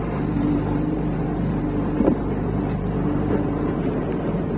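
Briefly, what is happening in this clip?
A steady machine hum runs throughout, with a few sharp knocks as concrete paver blocks are knocked out of plastic moulds and set down.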